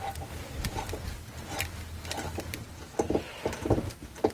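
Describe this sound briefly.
Insulated copper wire being wound by hand onto a 35mm plastic film can, pulled off a spool on a wooden stand.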